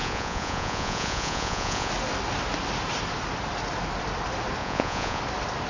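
Steady city-street ambience: a constant wash of traffic noise, with a single short sharp click about five seconds in.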